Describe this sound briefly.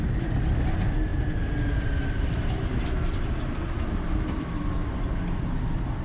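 Junior dragster's single-cylinder engine running at low speed, heard close up from on board the car, with its pitch shifting as the throttle changes.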